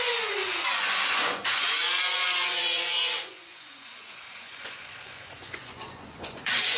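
A power tool whirring in two bursts, the first lasting about three and a half seconds and the second starting near the end, its pitch falling as it winds down.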